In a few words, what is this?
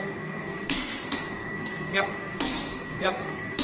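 forging hammer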